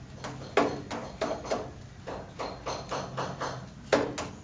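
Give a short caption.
Irregular knocks and taps, many in quick runs, some with a short ringing tone, over a low steady hum.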